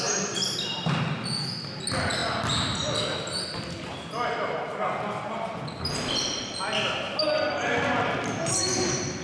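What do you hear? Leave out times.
Live sound of an indoor basketball game: the ball bouncing on the hardwood floor and players' indistinct shouts and calls, with short high squeaks from shoes. It all echoes in a large gym.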